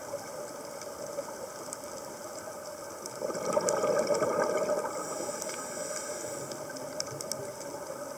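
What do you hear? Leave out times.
Scuba diver breathing through a regulator: a short hissing inhale through the demand valve.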